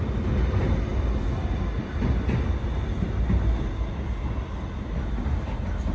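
New York City subway train running on the tracks: a steady heavy rumble with a few faint wheel clicks, easing a little in the second half.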